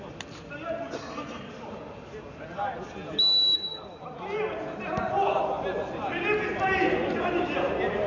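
Referee's whistle blown once for the kick-off after a goal: a short, steady, shrill note about three seconds in.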